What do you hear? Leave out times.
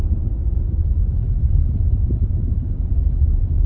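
Low rumble inside a car cabin as the car drives on a rough gravel road.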